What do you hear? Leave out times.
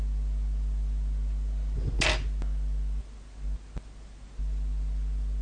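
Steady low electrical hum during hand soldering of a surface-mount diode on a circuit board.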